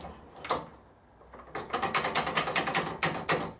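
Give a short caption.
Milling machine spindle carrying a dial test indicator, worked by hand while the head is trammed: scattered metallic clicks.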